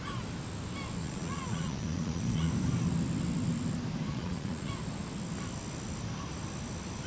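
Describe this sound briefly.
Riverbank ambience.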